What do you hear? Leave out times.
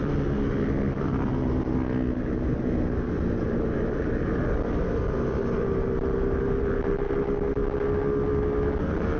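Motorcycle engine running under steady acceleration at highway speed.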